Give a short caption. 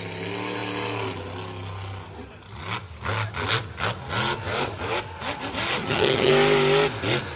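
Monster truck engine revving.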